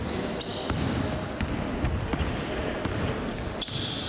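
Basketball game play: the ball bouncing on the court floor in repeated sharp thuds, with short high squeaks of sneakers and players' voices in the background.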